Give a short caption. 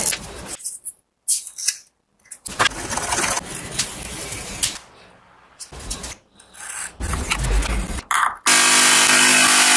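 Workshop work sounds: a Makita cordless drill running in short bursts.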